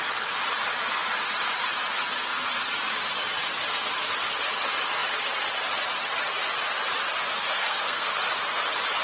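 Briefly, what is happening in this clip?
Steady rolling noise of O-scale tinplate electric model trains running on three-rail metal track.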